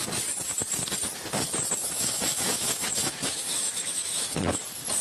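Ultrasonic dental scaler working over a dog's teeth to remove tartar: a high hiss from the handpiece comes and goes under a run of small clicks and scrapes as the tip chatters against the teeth, with one louder knock about four and a half seconds in.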